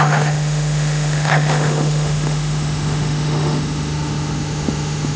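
Steady low hum in the old videotape's sound track, with a couple of faint brief sounds near the start and about one and a half seconds in.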